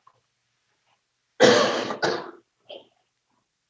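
A person coughing twice in quick succession, a sharp loud cough about one and a half seconds in followed at once by a shorter second one.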